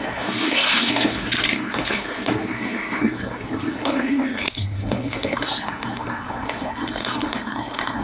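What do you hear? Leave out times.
Shallow stream of water running steadily.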